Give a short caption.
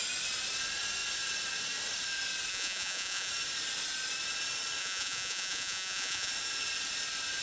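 Walkera Dragonfly 4 electric RC helicopter's motor and rotor whining steadily as it hovers.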